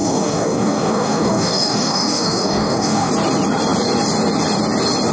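Passenger train running, a steady rumble and hiss heard from inside the carriage.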